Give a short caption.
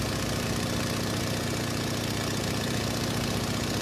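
Steady drone of a twin-turboprop airliner's engines and propellers heard inside the cabin.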